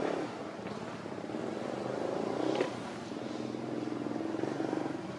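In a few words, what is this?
vehicle engine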